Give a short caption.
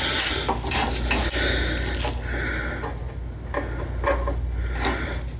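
Scattered light clicks and metallic taps as hands work the throttle and governor linkage on the carburetor of a stopped Subaru Robin SP170 engine, over a steady low background hum.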